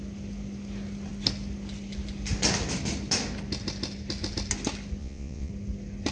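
Airsoft guns firing. There is a single sharp shot about a second in, then a string of rapid clicking shots for about two seconds, and one more shot near the end.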